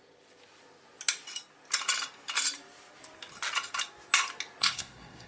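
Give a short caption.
Metal clinking and rattling of a drill stand being handled, its lever arm and aluminium body knocking, in several short clusters.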